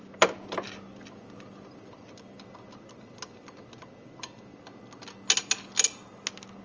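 Scattered metal clicks and taps from hands working a bolt loose on a motorcycle's kickstand bracket. There is a sharp click about half a second in and a cluster of clicks between five and six seconds, over a faint steady hum.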